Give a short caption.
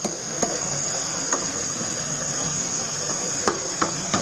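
Shimano Stradic Ci4+ spinning reel and rod clicking and ticking as a small hard lure is twitched and reeled in.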